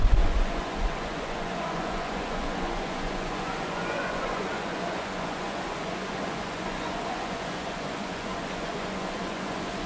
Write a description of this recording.
Waterfals, echoes and lots of air streams.